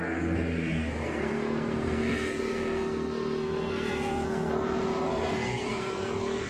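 Yamaha Aerox 155 scooter's single-cylinder engine revved through its exhaust: the pitch steps up about a second in and is held steady at high revs, then drops back near the end into an uneven, popping idle.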